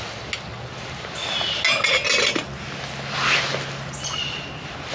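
A quick run of five or six sharp metallic clinks about one and a half seconds in: a utensil knocking against a small steel camp cook pot. Soft swishing rustles come before and after.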